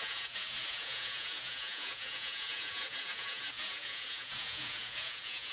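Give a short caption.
Grinder working the outside weld seams of a welded steel bumper: a steady, harsh grinding hiss with a few brief sharp catches.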